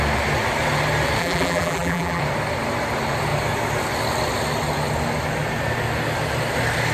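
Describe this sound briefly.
KiHa 261 series diesel multiple-unit train rolling past under power, its diesel engines giving a steady low rumble over wheel and running noise.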